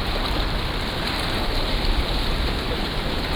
Water Acoustic, Consumers slope block
福建省 (Fujian), Mainland - Taiwan Border